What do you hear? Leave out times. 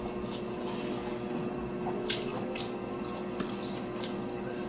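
Wet chewing sounds of a person eating rice and cabbage: scattered lip smacks and squishy mouth clicks over a steady low hum.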